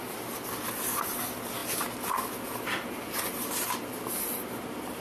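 Pages of a hardcover book being turned and handled: soft paper rustling with a few short sharp page flicks, the loudest a little over two seconds in.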